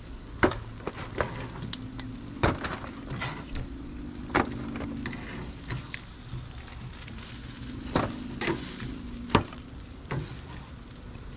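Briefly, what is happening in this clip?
Chicken leg quarters sizzling on a charcoal grill over direct heat, with frequent sharp clicks and pops.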